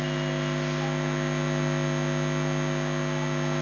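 Steady electrical hum: a low, even buzz with a stack of overtones that does not change.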